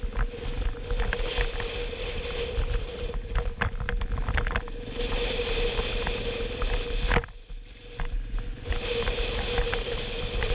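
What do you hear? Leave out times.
Motorcycle riding at low speed, its engine running with a steady hum under heavy wind rush on the on-board microphone.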